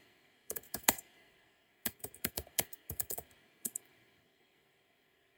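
Computer keyboard keys clicking as a short command is typed: a few keystrokes about a second in, then a quick run of about a dozen, and one last separate press just before four seconds in, the Enter key that starts the command.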